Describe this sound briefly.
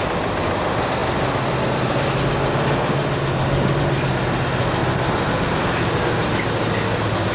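Heavy diesel construction machinery and trucks running together in a loud, steady din.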